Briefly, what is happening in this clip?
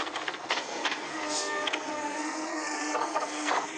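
Tracked hydraulic excavator running, with a steady engine and hydraulic drone and scattered knocks and scraping from the steel bucket and its teeth working dry soil.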